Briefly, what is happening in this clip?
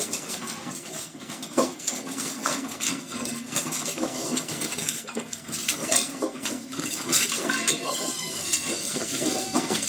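Dogs eating from stainless steel bowls: the metal bowls knock and scrape against the tile floor as the dogs push their food around, in many small irregular clicks.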